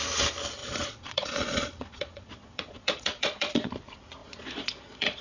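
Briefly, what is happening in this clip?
Rice noodles of pho slurped in two loud pulls.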